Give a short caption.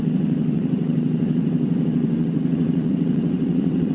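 Cummins ISX diesel of a Western Star truck on its Jake (compression) engine brake, giving a loud, steady, rapid-fire bark heard from inside the cab.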